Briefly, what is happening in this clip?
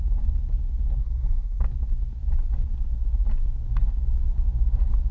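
Steady low road and engine rumble inside a moving car's cabin.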